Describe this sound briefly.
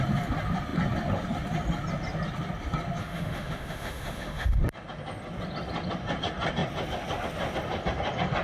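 Steam train pulling away and fading into the distance, its locomotive's exhaust beating in a steady rhythm over the clatter of the carriages.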